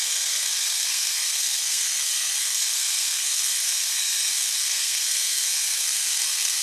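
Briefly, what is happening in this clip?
Black 5 steam locomotive standing with steam escaping: a loud, steady hiss with no exhaust beats.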